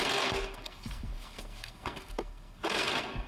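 A basketball dunk on a portable hoop: two loud rattling crashes of the backboard and rim, one just after the start and one about two and a half seconds in, with several sharp knocks of the ball bouncing on asphalt between and after them.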